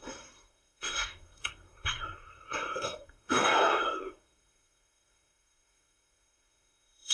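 Some rustling and breathy noise in the first half. Near the end comes one sharp, ringing clink of hand-held pieces of steel knocked together.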